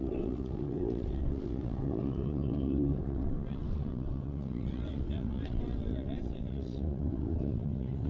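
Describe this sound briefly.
Wind buffeting the microphone outdoors: a steady low rumble that swells and eases, with faint distant voices underneath.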